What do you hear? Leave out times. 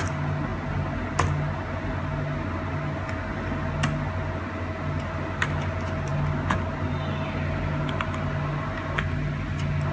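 Laptop keys pressed one at a time.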